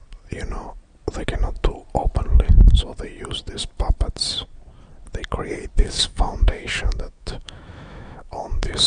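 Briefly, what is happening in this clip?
Whispered speech in short phrases broken by brief pauses.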